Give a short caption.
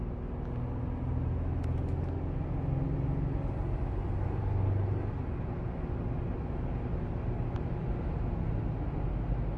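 Cabin sound of a 2018 Toyota 4Runner TRD Off-Road's 4.0-litre V6 pulling away.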